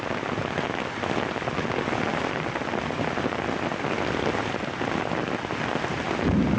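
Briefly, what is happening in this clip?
Heavy downpour: a dense, steady hiss of rain pelting pavement and wet ground.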